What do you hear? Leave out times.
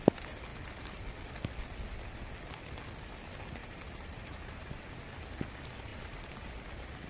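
Steady hiss of light rain falling on crop plants.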